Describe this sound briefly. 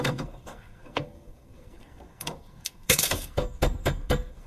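Metal hand tools being handled on a concrete floor.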